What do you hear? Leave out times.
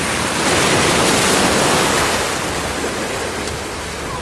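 Small waves breaking and washing over the shallows.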